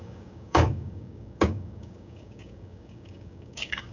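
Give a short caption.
Eggs being knocked against the rim of a bowl.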